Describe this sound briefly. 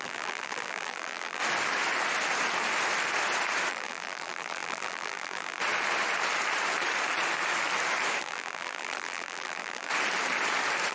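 Large theatre audience applauding steadily: a dense, even sound of many hands clapping, with no break or swell.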